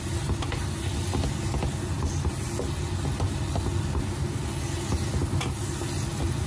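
Wooden spatula stirring thick, simmering potato masala (poori masala) in a nonstick kadai, with scattered short clicks of the spatula against the pan over a steady low hum.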